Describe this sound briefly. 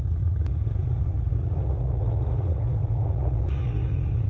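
Dirt bike and ATV engines running on a trail, a steady low engine drone with revs rising and falling as riders pull away and pass.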